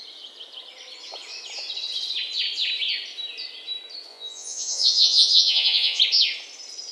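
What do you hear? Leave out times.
Songbird singing.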